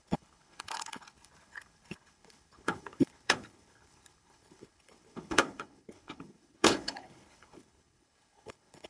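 Hand-handling noises: a short rustle, then a few sharp separate clicks and knocks, the loudest about six and a half seconds in, from the wind-up egg timer and the generator enclosure's latch panel being handled. No engine is running.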